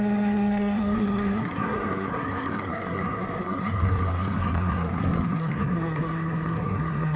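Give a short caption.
Suzuki Hayabusa inline-four motorcycle engine in a race car, with an Akrapovic exhaust, heard onboard at full throttle.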